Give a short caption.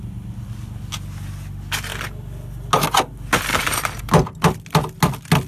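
Hammer blows on the rusted steel door sill of a Chevrolet G20 van, knocking out rotten metal.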